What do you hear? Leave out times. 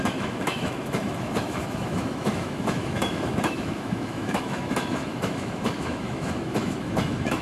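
Passenger coaches of a departing train rolling past, their wheels clicking over rail joints and switches in clickety-clack.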